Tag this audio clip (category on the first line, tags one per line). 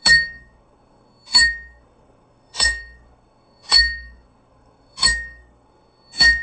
Sound effects > Objects / House appliances
foley
glass
single